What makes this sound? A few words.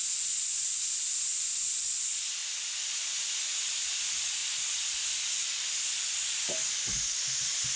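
pressure cooker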